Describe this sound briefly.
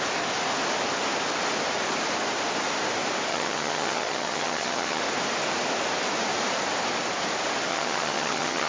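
The Rhine Falls' whitewater pouring over and around the rocks: a loud, steady rush of falling water.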